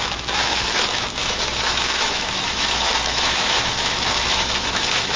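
Clear plastic wrap around a large cookie crinkling as hands work at the sealed wrapper, a steady crackle with many small ticks.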